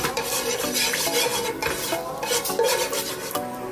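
A spatula scraping and stirring a little cooking oil around the bottom of a nonstick pot, with an irregular run of scrapes and taps and a sharper knock near three seconds in.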